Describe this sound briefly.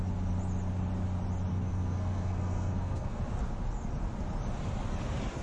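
Truck engine droning steadily, heard from inside the cab.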